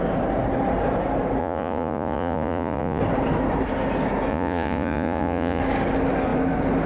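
Brussels STIB metro train running, heard from inside the carriage: a steady rumble with a constant hum, and a run of light clicks in the second half.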